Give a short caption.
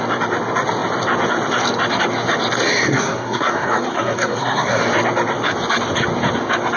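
A puppy panting, over scattered small ticks and rustles, with a couple of louder knocks.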